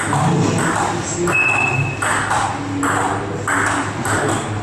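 Table tennis rally: a celluloid ball pocking off the table and the players' rubber-faced bats in a quick, regular series of sharp clicks, with hall echo.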